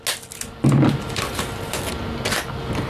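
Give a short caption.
Cardboard and packing tape being handled on a cutting mat.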